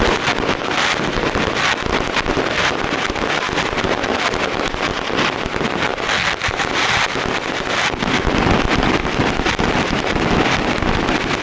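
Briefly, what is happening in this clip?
Fireworks display: a dense, continuous barrage of bangs and crackling from ground-level fountains and aerial shells.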